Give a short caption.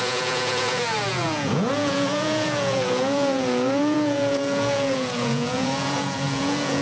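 Motorcycle engine revved hard and held at high, steady revs.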